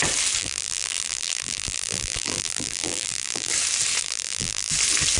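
Sliced onions and green chillies sizzling in hot oil in a non-stick wok, being sautéed, with a wooden spoon stirring and knocking irregularly against the pan.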